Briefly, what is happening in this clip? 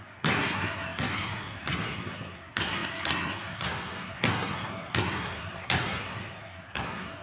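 A basketball bounced on a gym floor, each bounce ringing out in the big empty hall.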